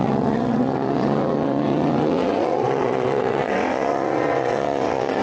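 A car engine revving up, its pitch rising steadily for about two and a half seconds, then climbing higher and holding steady.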